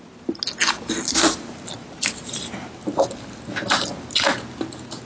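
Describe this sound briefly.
Sprayed-on Plasti Dip rubber coating being peeled and stretched off by hand: faint, irregular sticky crackling and crinkling as the film pulls away and tears.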